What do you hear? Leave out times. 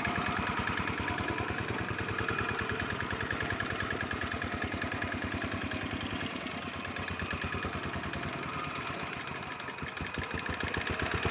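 Single-cylinder Dongfeng diesel engine of a Quick Impala two-wheel hand tractor running steadily under load while plowing wet paddy mud, with a rapid, even firing beat.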